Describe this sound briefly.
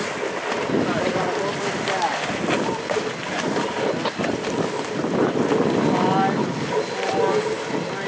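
Wind buffeting the microphone over the wash of choppy open water, a steady rushing noise throughout.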